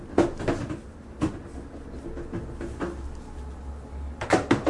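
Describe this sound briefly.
A Kuppet plastic portable twin-tub washing machine being handled while it is set up: scattered knocks, clunks and rattles as the machine, its lid and its hose are moved.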